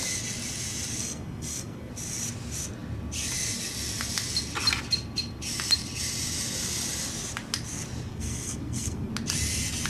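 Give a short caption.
Boebot's piezo beeper sounding a fast run of short high beeps, its signal that the photoresistor sees bright light.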